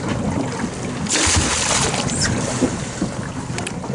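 Boat at sea: a steady low rumble with wind and water noise, and a brief rush of hiss about one and a half seconds in.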